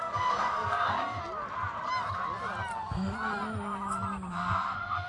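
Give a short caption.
A flock of greylag geese honking, many short calls overlapping continuously.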